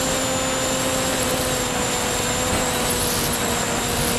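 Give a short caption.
The FPV model plane's motor and propeller drone steadily through the onboard camera.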